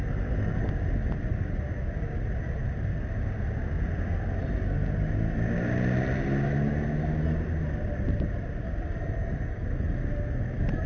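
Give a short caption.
Busy road traffic heard from above: a steady rumble of engines and tyres.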